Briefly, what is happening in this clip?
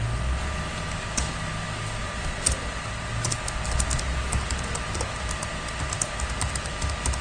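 Typing on a computer keyboard: irregular key clicks in bursts with short pauses, as a line of text and an email address are typed out.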